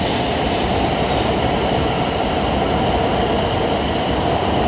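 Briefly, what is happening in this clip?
E7/W7-series Shinkansen train pulling out of the station and gathering speed alongside the platform. The running noise of its motors and wheels grows steadily louder over the whole stretch.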